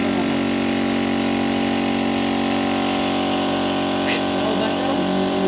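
Air compressor feeding a paint spray gun, its motor running with a steady hum. A short click comes about three and a half seconds in.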